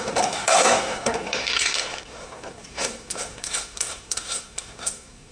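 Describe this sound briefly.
Clanks and knocks of a metal bracket being handled and clamped in a bench vise.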